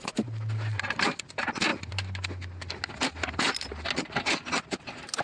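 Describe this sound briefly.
Cordless impact wrench running on a bolt in three bursts.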